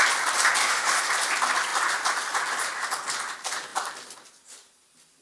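Audience applauding, the clapping dying away about three and a half seconds in, then near silence.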